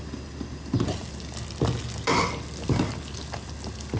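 Pot of water boiling on a gas stove: a faint steady bubbling hiss, with a few soft knocks of the pot and lid, the loudest about two seconds in.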